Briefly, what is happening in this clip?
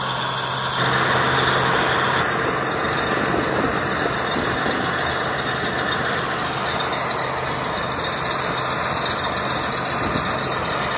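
New Holland 8060 combine harvester running steadily while harvesting rice: a constant machine drone with a low hum and a thin high whine, and a few short thumps in the later part.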